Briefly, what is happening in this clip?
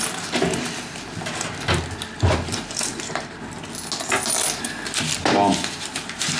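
Loose coins clinking and rattling as cash is rummaged through and counted by hand: a run of small irregular clicks.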